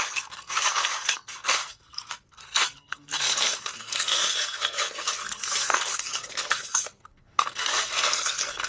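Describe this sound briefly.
Miniature stainless steel toy pots, cups and lids clinking and clattering against each other and against small plastic pieces as hands stir through a plastic basket.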